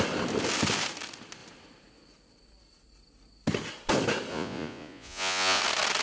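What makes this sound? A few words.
fireworks cake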